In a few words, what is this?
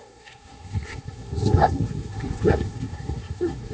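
laughter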